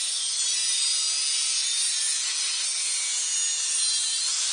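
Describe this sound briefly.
Angle grinder with a cutting disc slicing through a steel bracket clamped in a vise. The motor starts abruptly and runs steadily under load.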